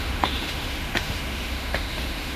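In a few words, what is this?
footsteps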